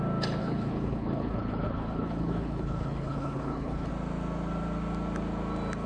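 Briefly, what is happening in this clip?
A motor aboard a bowfishing boat runs steadily.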